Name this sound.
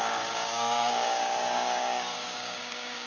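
dirt bike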